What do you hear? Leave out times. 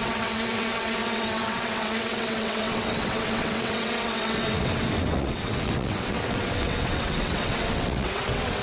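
3DR Solo quadcopter's electric motors and propellers whirring steadily, with a wavering high whine over a rushing, wind-like noise.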